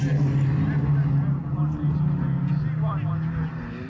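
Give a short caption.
Stockhatch autograss race cars' engines running hard at high revs, one steady strong engine note dominating.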